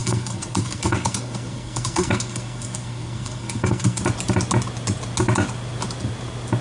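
Computer keyboard being typed on: short clusters of keystroke clicks with brief pauses between words, over a steady low hum.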